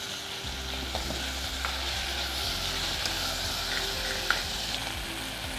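Chopped narthangai (citron) pieces sizzling as they fry in sesame oil in a stone kalchatti pot, stirred with a steel ladle that gives a few small scrapes and taps.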